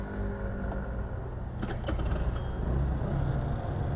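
Motor scooter engine running steadily amid street traffic, with a heavier engine note coming up close alongside near the end. A few sharp clicks about two seconds in.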